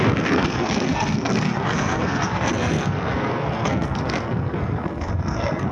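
Wind buffeting the microphone of a moving vehicle, a steady rumbling rush with the vehicle's running noise buried beneath it.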